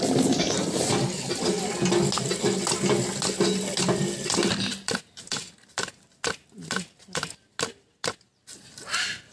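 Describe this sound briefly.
Snakehead (shol) fish being cut on a foot-held curved blade.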